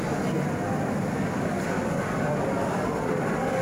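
Steady market background din: indistinct voices over a continuous noisy rumble, with no clear words.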